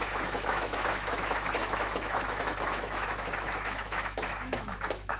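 Crowd applause, dense at first, thinning to a few scattered claps and stopping near the end.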